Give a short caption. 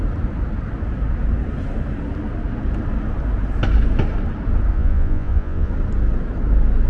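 City street ambience.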